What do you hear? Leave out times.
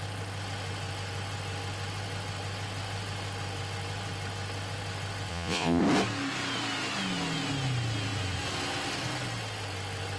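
Dodge Charger SRT8's Hemi V8, heard up close at its open cone air filter, idling steadily.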